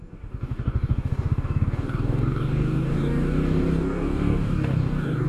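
Royal Enfield Meteor 350's single-cylinder engine pulling away after a gear change. Separate exhaust beats at first quicken into a rising low rumble that levels off.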